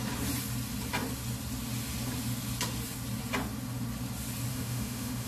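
Onion and tomato masala sizzling in a nonstick frying pan as it is stirred with a metal slotted spatula, with three sharp clicks of the spatula against the pan. A steady low hum runs underneath.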